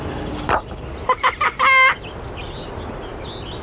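Hens clucking in a farmyard: a few short clucks about a second in, then one longer squawk near the middle, over faint outdoor background.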